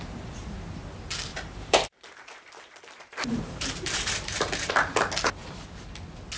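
Rustling and handling noises in a room, short scattered bursts over low room noise. About one and a half seconds in, a sharp knock-like spike is followed by an abrupt drop to near silence for about a second before the rustling resumes, an edit cut in the soundtrack.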